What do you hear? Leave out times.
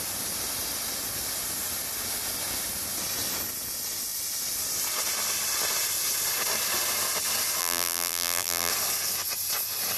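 Air carbon arc gouging: the arc of a copper-coated carbon rod melting steel while a compressed-air jet blows the molten metal away, a loud steady hissing crackle. It dips briefly a few times as the rod moves along the cut. This is the old cracked skin being gouged off a worn excavator bucket.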